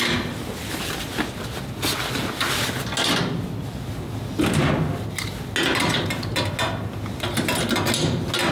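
Metal school locker being worked: a series of clanks and latch clicks as it is opened, rummaged in and shut, the loudest clank about halfway through.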